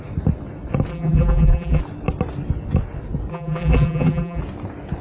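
Footsteps walking at about two steps a second, each a sharp knock, over a low rumble.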